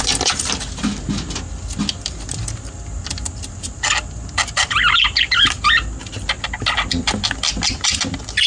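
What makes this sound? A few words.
budgie chick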